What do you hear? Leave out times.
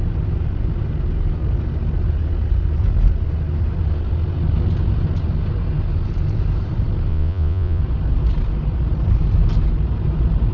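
Steady low road rumble inside a moving car, from the tyres and engine.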